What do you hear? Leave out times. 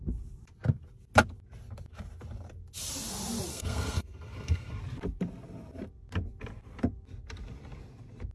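Tesla Model X working sounds in a sequence of clicks and knocks.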